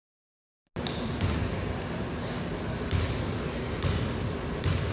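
A basketball bounced on a hardwood gym floor four times at an uneven pace, like a free-throw shooter's dribbles at the line, over steady gym room noise. The sound cuts out completely for about the first second.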